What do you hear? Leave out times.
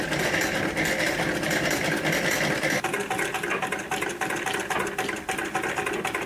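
Antique hand-crank Singer sewing machine stitching with a rapid, dense ticking.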